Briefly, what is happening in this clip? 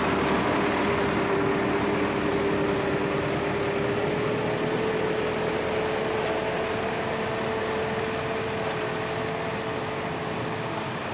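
Diesel engine of a heavy machine running steadily, with a whine above the engine note.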